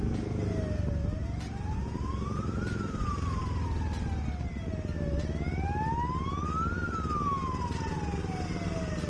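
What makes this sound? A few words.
siren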